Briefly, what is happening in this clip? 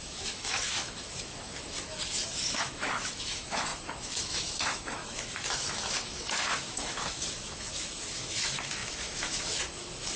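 Sheets of drawing paper rustling and crackling as a stack is handled, a run of irregular short, crisp rustles and clicks.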